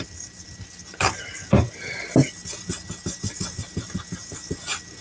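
Brush applying a thin layer of Mod Podge to a painted wooden cutting board, knocking and tapping on the wood. There are three sharp knocks, the loudest about a second and three quarters in, then a run of light quick taps, about five a second.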